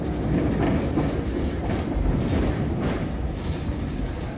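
Running noise of a V3A-93 tram heard from inside the car: a steady low rumble of the wheels on the rails, with a few faint clacks.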